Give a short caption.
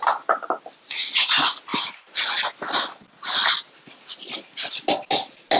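A hand brushing and rubbing across plank flooring in several short, soft hissing swipes.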